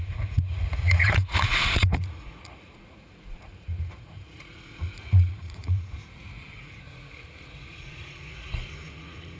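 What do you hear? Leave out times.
Low rumbling and irregular knocks from a vehicle-mounted camera jostling as it moves over gravel.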